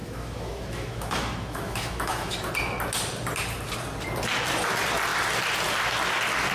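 Table tennis rally: the ball clicks sharply off paddles and table about six times, then the crowd applauds the won point from about four and a half seconds in.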